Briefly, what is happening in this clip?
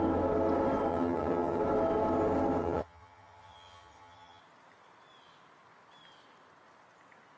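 A long, steady horn chord of several tones sounds over a low hum.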